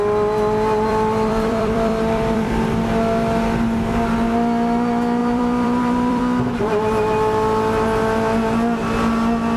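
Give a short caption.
Renault Clio Cup X85 race car's 2.0-litre four-cylinder engine under hard acceleration, heard from inside the stripped cabin.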